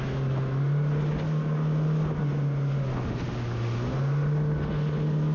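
Outboard motor of a small centre-console boat running under way, a loud, steady low drone, with wind rushing over the microphone.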